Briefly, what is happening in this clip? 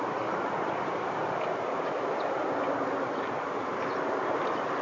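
Steady rushing outdoor background noise that neither builds nor fades, with a few faint, short, high chirps scattered through it.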